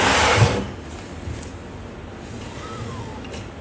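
A short rubbing, sliding scrape of hands moving parts against the metal frame and base of a 3D printer, lasting just under a second at the start, then little more than faint background.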